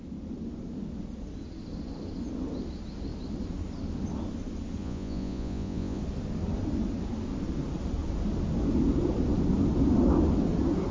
Borne Sulinowo, Polska - military jet - binaural rec
Military jet doing two practice laps over the city. Binaural records.